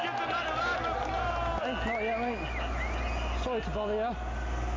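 A motor vehicle's engine running close by, a steady low rumble that starts about half a second in, under men's shouting voices.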